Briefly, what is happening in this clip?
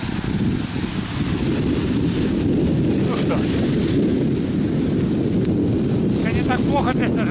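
Steady low rumble of wind on the microphone and bicycle tyres on a wet, slushy road while riding.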